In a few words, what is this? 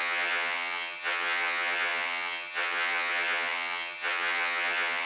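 crowd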